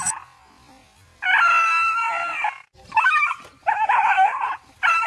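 A dog crying out at a toy tiger pushed at it on a pole: a loud cry cuts off under half a second in, then after a short pause one long yelping howl, followed by three short yelps.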